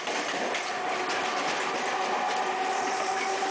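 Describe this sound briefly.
Wheels of Mumbai suburban EMU trains running at speed side by side, clattering over rail joints and points in a loud clickety-clack.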